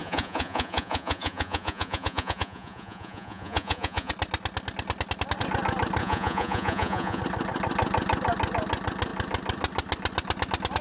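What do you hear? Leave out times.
Single-cylinder diesel engine running with an even, rapid firing beat as it drives a belt-driven centrifugal water pump on a new tubewell.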